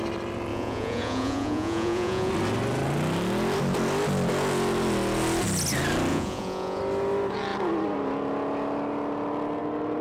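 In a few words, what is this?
car engine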